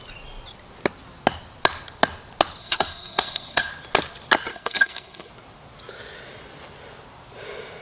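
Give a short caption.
Axe chopping into a piece of wood to rough out a bow-drill spindle.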